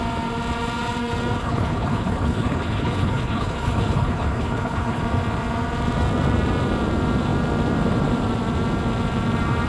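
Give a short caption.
Hubsan X4 Pro quadcopter's brushless motors and propellers whining in flight, several tones shifting up and down in pitch together, with some wind noise on the microphone.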